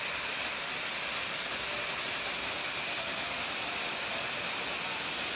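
Waterfall pouring onto rocks and boulders: a loud, steady rush of falling water.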